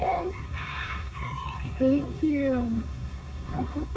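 Several drawn-out human voice sounds without clear words, sliding up and down in pitch, over a steady low rumble.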